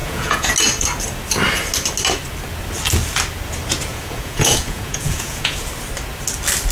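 Baseball cards and hard plastic card holders being handled on a table: light rustling and small clicks, with two sharper plastic clicks about half a second in and about four and a half seconds in.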